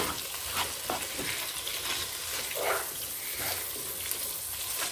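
Sliced onions and black olives sizzling faintly in a frying pan, stirred with a wooden spoon that scrapes and taps lightly against the pan now and then.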